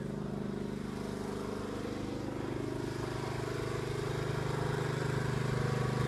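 A small engine running steadily at a constant speed, growing gradually louder.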